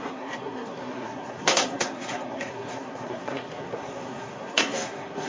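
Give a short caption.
Small metal parts of a lock's bolt mechanism being handled and set down by hand, giving about ten light, scattered clicks and clinks over a faint steady hum.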